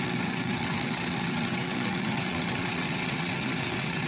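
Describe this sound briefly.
Bolens garden tractor engine running steadily as the tractor floats and drives through a pond on oversized mud tires.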